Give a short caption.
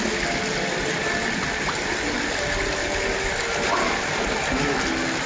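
Steady rush of running water.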